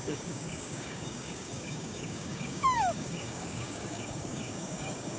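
A single short animal squeal, falling sharply in pitch, about three seconds in, over a steady high-pitched insect-like hiss.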